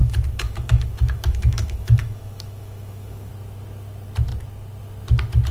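Typing on a computer keyboard: a quick run of keystrokes for about two and a half seconds, a pause with a single keystroke, then another run of keystrokes near the end.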